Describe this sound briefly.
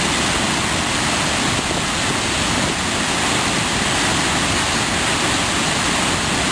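Dettifoss, a high-volume glacial-river waterfall, rushing.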